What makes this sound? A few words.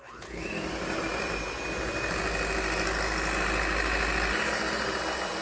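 hand mixer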